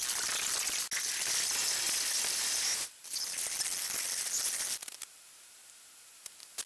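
Loud, steady static-like hiss with no tone or rhythm. It cuts out briefly twice, then drops to a much quieter hiss about five seconds in, with a couple of faint clicks near the end.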